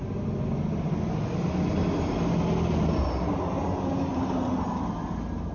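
A motor vehicle passing by: engine and tyre noise that swells, peaks about halfway through and fades away.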